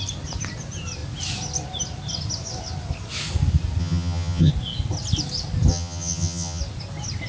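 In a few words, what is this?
birds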